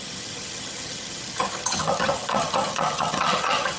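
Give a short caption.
Wooden stirring stick knocking and scraping against the inside of a plastic jar as a thin oily liquid is stirred.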